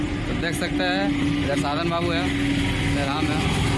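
A motor vehicle's engine running with a steady hum under a man's voice speaking in short phrases; the hum fades a little before the end.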